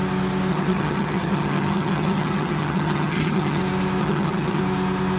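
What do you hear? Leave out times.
Corley circle sawmill running.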